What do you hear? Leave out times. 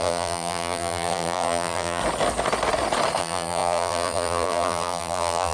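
Hard plastic wheels of a toy quad bike rolling over rough concrete as it is pushed by hand: a steady rattling rumble made of many small clicks.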